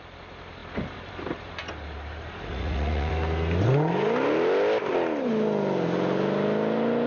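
Mercedes C55 AMG's V8 through a Kleemann S7 exhaust, rumbling at low revs with two short blips, then accelerating hard. The pitch climbs steeply about three and a half seconds in, drops back at a gear change and climbs again as the car pulls away.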